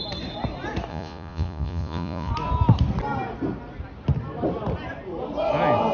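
Football being kicked on a grass pitch: several sharp thuds, the loudest about three seconds in, with players shouting to each other between kicks and a burst of calls near the end.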